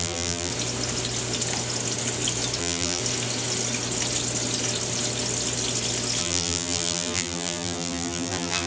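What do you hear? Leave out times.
Scallops sizzling as they are laid into a sauté pan of oil heated nearly to smoking on a gas burner.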